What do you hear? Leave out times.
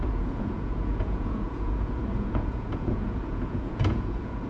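Kitchen cooking sounds at a stovetop griddle: a steady low hum with a faint held tone, and scattered sharp clicks and clinks of utensils and cookware.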